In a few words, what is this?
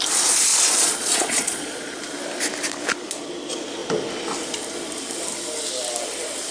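sizzling butter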